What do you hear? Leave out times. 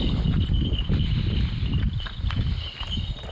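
Footsteps on a paved lane and low bumping rumble on a body-worn camera microphone while walking, with a faint steady high-pitched tone running behind.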